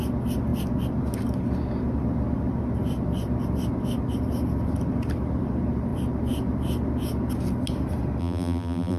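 Graphite pencil scratching on sketchbook paper in short repeated strokes, about three a second, over a steady low hum.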